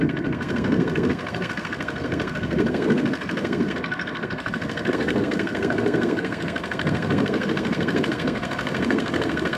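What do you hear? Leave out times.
Single-cylinder diesel engine of a two-wheel walking tractor running steadily under load, its cage wheels churning through a flooded rice paddy.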